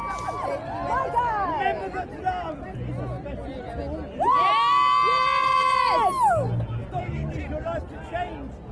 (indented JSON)
{
  "title": "Oxford Circus Underground Station, Oxford St, Soho, London, UK - Extinction Rebellion: end of poem declaimed by the green man",
  "date": "2019-04-12 18:57:00",
  "description": "Lots of colourful people and performances took place as the extinction rebels block off Oxford Circus for their climate justice fashion show.",
  "latitude": "51.52",
  "longitude": "-0.14",
  "altitude": "28",
  "timezone": "Europe/London"
}